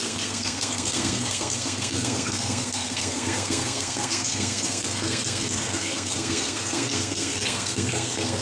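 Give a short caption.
Bath tap running into a bathtub, a steady rush of water.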